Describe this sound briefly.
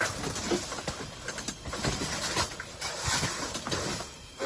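Boots crunching and scuffing on snow-covered ice and the quilted fabric of a pop-up ice fishing shelter rustling as someone steps out through its door, in a run of irregular crunches and light knocks.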